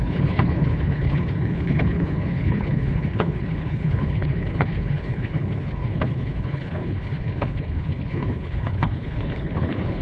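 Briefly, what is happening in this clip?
Steady low rumble of a car's engine and tyres heard inside the cabin while driving, with irregular light ticks of drops striking the windscreen as the wipers run.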